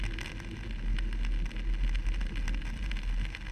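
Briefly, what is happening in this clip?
Heavy rain pelting a moving car's roof and windshield, over the steady hiss of tyres on a flooded road and a low rumble of the car in motion, heard from inside the cabin.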